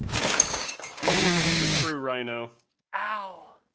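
A large Lego Millennium Falcon model smashing as a man falls into it: a loud crash of plastic breaking and pieces scattering for about two seconds, with the man shouting over the second half. Two shorter cries from him follow.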